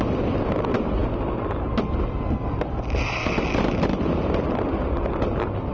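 Aerial fireworks display going off in a dense run of sharp bangs and crackles over a loud continuous rumble. A held high-pitched tone sounds for about a second a little past halfway.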